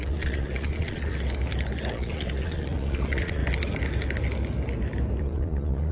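Wind rumbling on a handheld microphone by the sea, with faint scattered clicks and rustles of handling.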